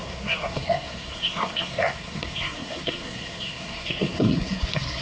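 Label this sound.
animal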